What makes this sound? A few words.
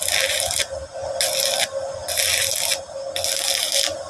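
arc welder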